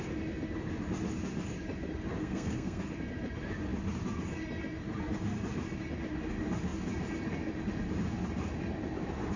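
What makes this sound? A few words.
freight train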